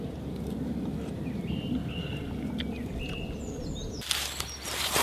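Birds chirping in short calls over a low outdoor rumble; a little over three and a half seconds in, a louder rustling and scraping starts, with several sharp clicks.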